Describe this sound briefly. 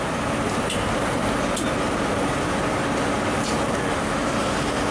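Steady rumble and hiss of a train standing at a station platform, with a low hum underneath and a few faint clicks.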